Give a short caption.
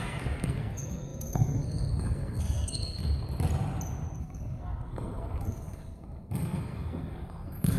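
A futsal ball being kicked and bouncing on a wooden gym floor, with players calling out to each other, all echoing in a large sports hall.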